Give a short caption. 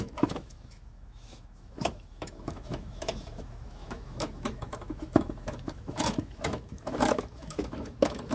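Irregular clicks, knocks and rattles of hard plastic and metal as the Toyota 4Runner's HBB ABS brake master cylinder unit is wiggled and worked loose by hand.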